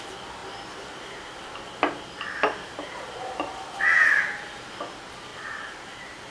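Crows cawing several times, the loudest caw a bit past three and a half seconds in. A few sharp knocks of a wooden rolling pin on the counter fall between about one and a half and three and a half seconds in.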